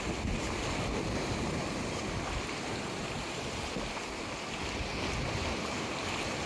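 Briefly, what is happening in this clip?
Gentle surf washing steadily over a sandy shoreline, with wind rumbling on the microphone.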